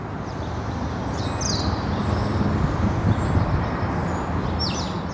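Outdoor street ambience: a steady low rushing rumble that swells to its loudest mid-way and eases off near the end, with birds chirping in short high calls above it.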